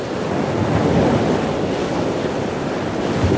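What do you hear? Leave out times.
Sea waves washing in.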